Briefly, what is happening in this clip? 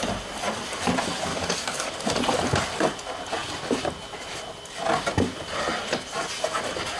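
Old rubber cargo hatch seal being pulled off the edge of a C5 Corvette's rear hatch opening: irregular rubbing and scraping with scattered small clicks and knocks.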